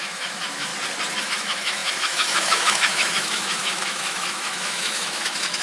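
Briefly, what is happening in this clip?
American Flyer 302 AC S-gauge toy train running on its track: a fast, steady clatter of wheels and motor with a faint steady hum.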